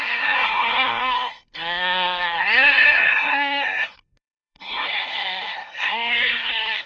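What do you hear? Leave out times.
Lambs bleating.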